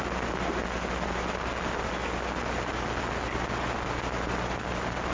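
Steady hiss and low hum of an old optical film soundtrack, with a few faint scattered ticks.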